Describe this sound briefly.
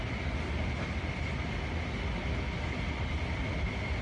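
Interior of an electric Metro-North commuter train in motion: a steady low rumble of wheels on the track under a thin electric motor whine.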